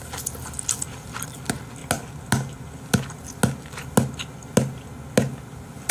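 Small plastic pepper container being opened and tapped in the hands: a string of sharp clicks, about one every half second.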